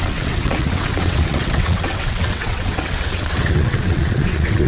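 Wind buffeting the on-board microphone over the steady rush of water past the hull of a hydrofoil sailing trimaran under way.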